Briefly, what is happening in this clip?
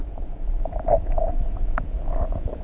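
Water heard through a submerged camera: a muffled low rumble with scattered small clicks and gurgles as the hand and fish move under water.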